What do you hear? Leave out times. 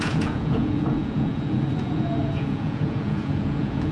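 Augsburg tram running along its track, a steady rumble and motor hum from the moving car.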